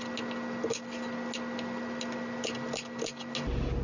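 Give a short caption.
Chef's knife slicing an onion on a wooden cutting board: a string of separate sharp knocks as the blade cuts through and meets the board.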